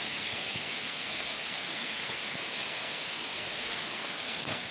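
Steady rushing of falling water, a waterfall or creek, with one short click about three-quarters of the way through.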